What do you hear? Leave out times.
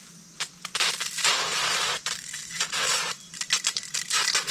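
Water from a garden hose spraying onto broad leafy vegetable plants and soil: a dense hiss of falling drops with many small ticks.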